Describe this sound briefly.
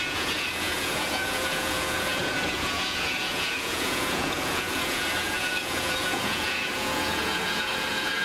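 DoAll C4100NC horizontal band saw running, its blade cutting through metal stock with a steady, loud grinding hiss and faint squeal.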